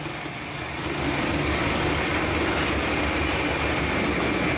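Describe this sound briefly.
Shisha charcoal production machinery running steadily with a constant whine: extruder, conveyor and disc cutter.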